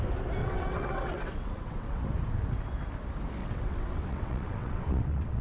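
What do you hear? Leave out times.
Wind buffeting the microphone on a moving electric dirt bike, a steady low rumble, with the motor's faint rising whine as the bike accelerates several times.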